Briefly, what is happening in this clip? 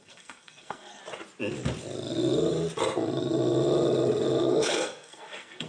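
French Mastiff (Dogue de Bordeaux) growling: a short growl first.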